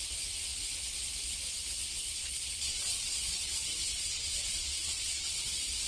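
A loud, steady high hiss with a low rumble underneath and a few faint ticks.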